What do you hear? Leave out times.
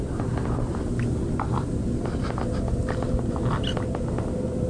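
A toddler chewing food and smacking her lips, heard as scattered small wet clicks and smacks over a steady low hum.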